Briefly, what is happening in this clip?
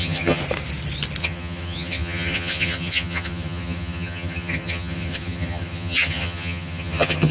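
Fingers peeling garlic cloves by hand: an irregular run of small crackles and clicks as the papery skins are pinched and torn off.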